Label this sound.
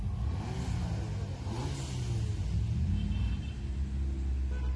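car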